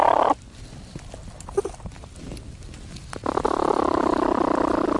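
Young platypuses in their nesting chamber, picked up by a microphone inside the burrow: a dense, scratchy noise in two stretches. The first breaks off under half a second in; the second lasts about two seconds just past the middle, with a few faint clicks between.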